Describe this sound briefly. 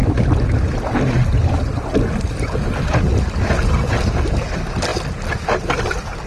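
Wind buffeting the microphone aboard a Sunfish sailboat under sail, with water rushing and splashing against the hull in many short, sharp slaps.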